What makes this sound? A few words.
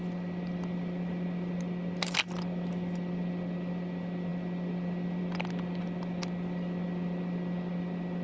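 machine hum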